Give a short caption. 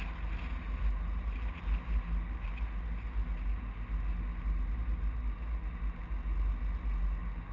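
Steady road and wind noise from a moving vehicle, with heavy low wind rumble on the exposed microphone.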